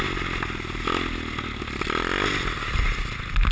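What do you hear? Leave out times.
Small 110cc monkey bike engine revving up and down in short bursts as the rider works the throttle on snow.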